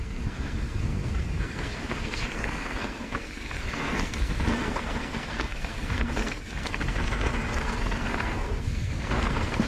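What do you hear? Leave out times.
Mountain bike descending a loose slate-scree trail: tyres crunching and clattering over broken slate, with the bike rattling over the rough ground and wind buffeting the microphone.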